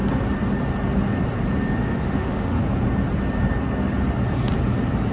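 Steady low rumble and hiss of an underground metro station and tunnel, with a faint even hum, holding level throughout and not building up.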